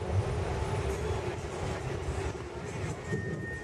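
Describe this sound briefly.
Outdoor vehicle noise with low rumble and wind on the microphone, with some voices in the background.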